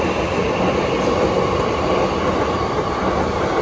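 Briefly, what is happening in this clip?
Electric commuter trains running on the tracks: a continuous rumble of wheels on rail, with some wheel squeal and clickety-clack.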